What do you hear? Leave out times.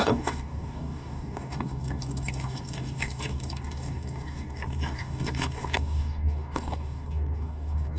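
Scattered clicks and light clatter of a small gas canister camping stove and cook pot being handled and assembled on a folding table, over a steady low hum.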